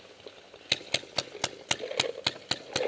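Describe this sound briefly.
Paintball gunfire: a few scattered sharp pops.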